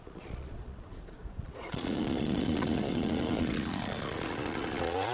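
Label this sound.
chainsaw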